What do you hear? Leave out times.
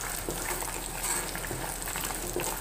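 Mysore pak mixture of gram flour, sugar syrup and ghee frying and bubbling in a steel kadai as a wooden spatula stirs and scrapes it. It makes a faint sizzle with scattered crackles and scrapes. The mixture has reached the stage where it is bubbling all around and is ready to pour.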